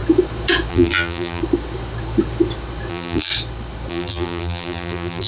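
Fidget spinner spinning flat on a wooden table, giving soft, irregular ticking several times a second with a few sharper clicks, the loudest about three and a half seconds in.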